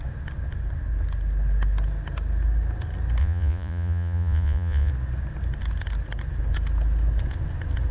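Semi truck driving on a wet road, heard from inside the cab: a steady low rumble of engine and tyres, with scattered light ticks of rain hitting the windshield.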